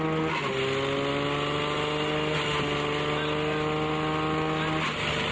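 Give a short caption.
Tractor-driven banana waste shredder running with the tractor engine.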